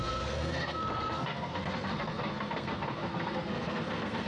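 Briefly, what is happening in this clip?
Caterpillar D6R LGP crawler dozer running and travelling on its steel tracks: a steady diesel engine with clanking, squeaking track noise.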